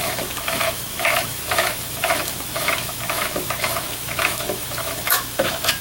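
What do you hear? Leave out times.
Hex-bit screwdriver driving a guitar bridge's mounting wood screws into the guitar body: faint, quick clicking ticks in runs, broken by two short pauses.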